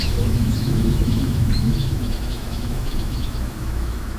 munshausen, cementery, door
Opening the queeky door to the local cementary and walking on the sandy ground.
Munshausen, Friedhofstor
Öffnen der quietschenden Tür des lokalen Friedhofs und Laufen auf dem sandigen Boden.
Munshausen, portail du cimetière
Le portail du cimetière du village qui grince en s’ouvrant et des pas sur le sol sablonneux.
Project - Klangraum Our - topographic field recordings, sound objects and social ambiences
Munshausen, Luxembourg, 12 July 2011